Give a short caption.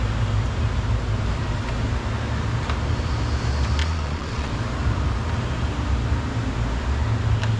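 Steady low rumble of workshop background noise, with a few sharp clicks as plastic push clips are pried out of the bumper's top section.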